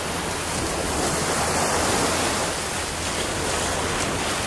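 Small surf breaking and washing up the sand, one wave swelling about a second or two in.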